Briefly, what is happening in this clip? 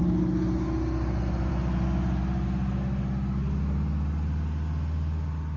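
Diesel engine of a Prevost motorcoach pulling away and driving off.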